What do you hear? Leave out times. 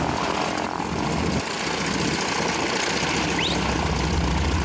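Piston engines of vintage warplanes (a C-47, a T-6 Texan, a P-51 Mustang) running at taxi power, propellers turning.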